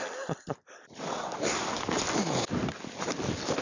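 Rustling and crunching of a person moving over snow, ice and sticks, with scattered clicks and knocks, from about a second in.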